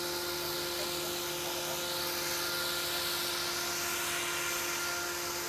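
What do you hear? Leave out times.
Eachine Novice-I 75 2S FPV whoop in flight, its small motors and ducted propellers buzzing with a high-pitched whine that rises and falls with throttle and distance.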